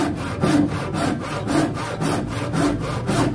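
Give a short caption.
Carl Schlieper 'Tjap Mata' hand saw crosscutting a wooden board in steady, rhythmic back-and-forth strokes.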